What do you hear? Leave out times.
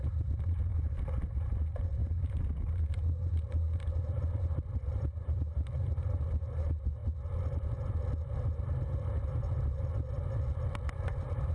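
Wind rushing over the microphone of a camera on a road bike's handlebars as it rides, with the tyres rolling underneath.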